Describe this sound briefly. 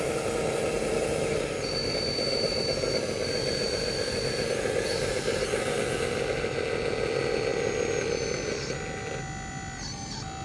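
1/14-scale RC wheel loader working.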